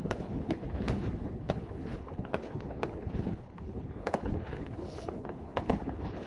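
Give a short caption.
New Year's Eve fireworks: rockets and firecrackers going off in a steady run of irregular bangs and crackles.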